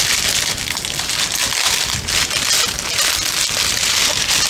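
Plastic instant ramen packet crinkling and crackling as it is worked in the hands.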